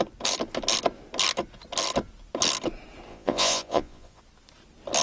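Ratcheting wrench clicking in short strokes as it tightens a nut onto a battery-isolator terminal stud until it is snug. There is a click about every half second, slowing, then one more after a pause near the end.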